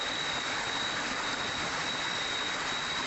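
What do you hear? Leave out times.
Steady loud rush of a nearby stream.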